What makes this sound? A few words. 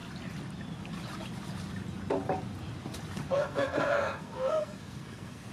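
rooster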